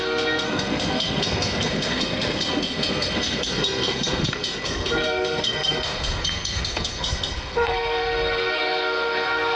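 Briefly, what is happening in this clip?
VIA Rail Ocean passenger cars rolling past close by, their wheels rumbling and clacking over the rails.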